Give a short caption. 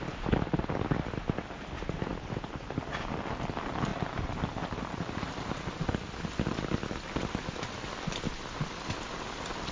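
Heavy rain from a sudden summer downpour pouring down, with many sharp individual drop hits.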